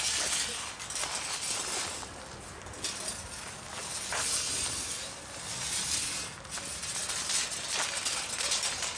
Srem, Zwirowa road, old paved road towards hospital - steel tape and a cat
dragging a long, twisted, found on a nearby construction site steel tape on the paved road. suddenly a young cat ran out from the site interested in the moving tape, chasing it and meowing.
Srem, Poland, 20 April 2014